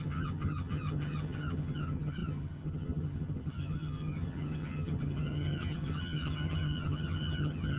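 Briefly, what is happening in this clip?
A flock of herring gulls calling over and over, a dense run of short cries that bend up and down in pitch.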